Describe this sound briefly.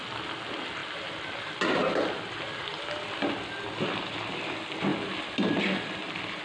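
Spaghetti and tomato sauce sizzling steadily in a frying pan while it is tossed with kitchen tongs and a metal spoon.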